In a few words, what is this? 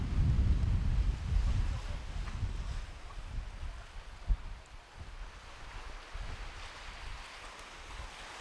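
wind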